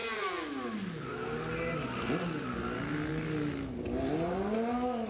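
Quad bike engine revving up and down in long swells as it is ridden on two wheels: it climbs to a peak at the start, drops to a low, uneven run for a couple of seconds, then climbs again near the end.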